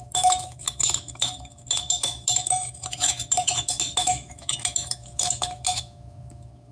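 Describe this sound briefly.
A spoon clinking and scraping against the inside of a crab-paste bottle, digging out the last of the paste.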